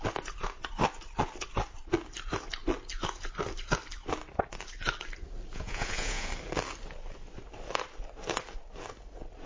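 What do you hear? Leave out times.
Ice coated in dry matcha powder being bitten and chewed close to a clip-on microphone: a dense, continuous run of crisp crunches and crackles.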